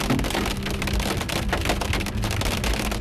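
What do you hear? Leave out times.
Heavy storm rain pelting the roof and windshield of a moving car: a dense, steady patter of drop impacts over the car's road noise.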